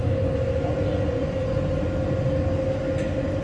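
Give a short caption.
Bombardier APM-100 rubber-tyred people-mover car running along its guideway, heard from inside the car.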